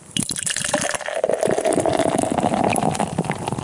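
Liquid pouring into a glass, starting about a third of a second in, with a dense fizzing crackle throughout and a steady filling tone through the middle that fades toward the end.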